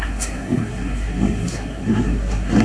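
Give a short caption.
Eating by hand: fingers mixing rice and curry on a metal plate and chewing, with many small wet clicks and smacks over a steady low hum.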